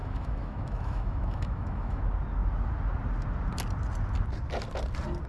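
Steady low outdoor rumble with scattered light clicks and crackles, which grow more frequent near the end.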